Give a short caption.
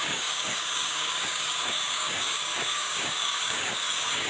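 Angle grinder spinning up and running with a steady high whine, its abrasive disc grinding rust off the steel blade of an old hoe.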